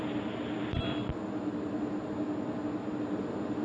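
Steady hiss and faint hum of an open launch-commentary audio line between callouts, broken about a second in by two sharp clicks about a third of a second apart, like a microphone key clicking on and off.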